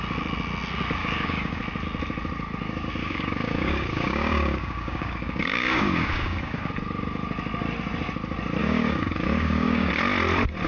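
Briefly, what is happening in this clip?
Dirt bike engine heard close up from the bike itself, its revs rising and falling over and over as it is ridden hard along a rough trail. Several sharp knocks and clattering jolts come through.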